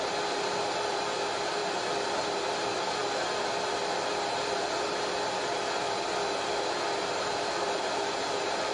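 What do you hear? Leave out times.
Countertop blender running steadily, blending cashews and water into a smooth cashew cream.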